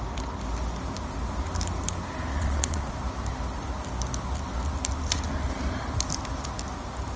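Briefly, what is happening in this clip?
Ballpoint pen tip scratching and ticking on paper in short quick strokes, faint, in a few bursts, over a low rumble.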